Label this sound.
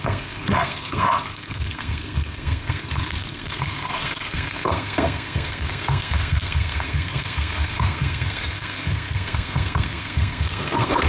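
frying pan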